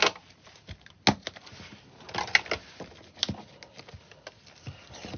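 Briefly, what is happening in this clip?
Stiff plastic packaging being handled and pried open by hand: irregular clicks, taps and light crinkles of the plastic.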